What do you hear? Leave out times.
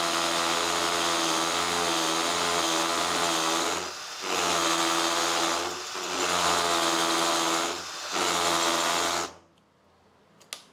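Mollar MLR-CID20500-U cordless hammer drill in hammer mode, boring an 8 mm masonry bit into concrete block.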